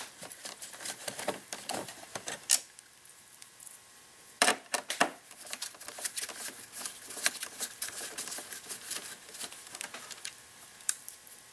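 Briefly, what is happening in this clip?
Hand Torx screwdriver undoing screws in the metal top frame of a Jura espresso machine: irregular clicks, taps and clinks of the bit and loosened screws against metal, coming in scattered clusters.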